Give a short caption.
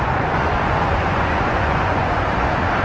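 Steady rushing noise of road traffic, with no horn sounding.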